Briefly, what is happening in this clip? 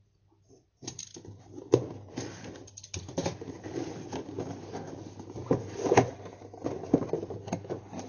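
Cardboard product box being handled and cut open with a utility knife: irregular scraping, tapping and rustling of cardboard.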